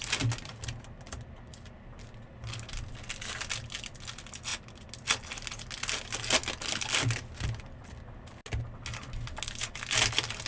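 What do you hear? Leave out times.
Trading-card pack wrappers crinkling and tearing open, with cards being handled and shuffled, in an irregular run of quick crackles and clicks.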